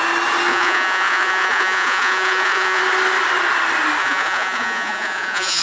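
Electric uPVC corner-cleaning tool, a handheld motor with a cutter in a steel guide, running with a steady whine as it trims the weld bead off a welded uPVC window corner. The whine sags in pitch over the last two seconds, and there is a brief harsh scrape near the end.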